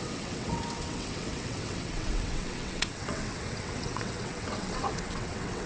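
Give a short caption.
Food frying in an oiled pan, a steady sizzle with a few sharp pops.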